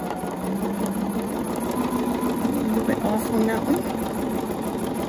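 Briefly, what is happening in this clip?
Bernina domestic sewing machine stitching steadily during free-motion ruler quilting.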